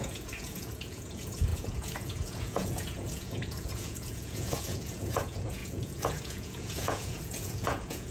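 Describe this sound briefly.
A chef's knife chopping ginger root on a wooden cutting board.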